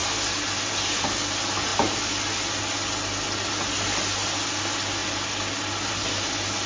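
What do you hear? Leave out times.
Chicken, potato and green pepper curry sizzling steadily in a non-stick wok as a spatula stirs it.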